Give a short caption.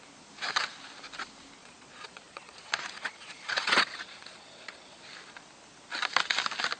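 A plastic blister pack on a cardboard card handled in the hands: scattered crinkles and taps.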